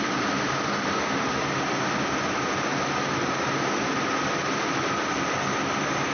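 Electric wall fans running: a steady whirring rush with a faint, constant high whine.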